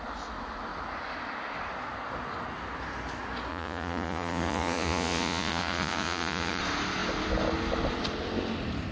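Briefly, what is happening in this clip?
Street traffic.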